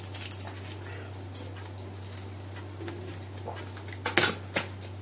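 Close-miked chewing of a mouthful of cheese pizza: soft wet mouth clicks, with a sharper click about four and a half seconds in, over a steady low electrical hum.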